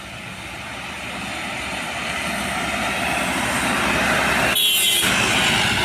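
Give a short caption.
Heavy diesel trucks passing close on a highway.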